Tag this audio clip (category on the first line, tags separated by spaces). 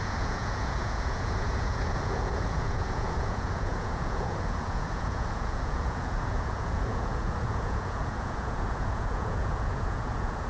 Soundscapes > Nature
alice-holt-forest soundscape natural-soundscape raspberry-pi field-recording phenological-recording meadow nature